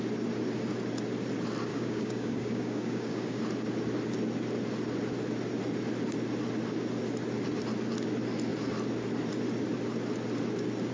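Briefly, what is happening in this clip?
A steady low hum of room noise, with faint, sparse scratches of a Monteverde Invincia ballpoint pen drawing block letters on paper.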